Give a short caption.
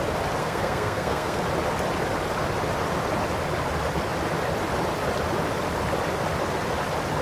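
Shallow river running over a gravel and stone bed: a steady, even babble of water.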